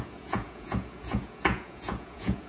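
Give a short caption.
Kitchen knife chopping fresh cilantro on a plastic cutting board.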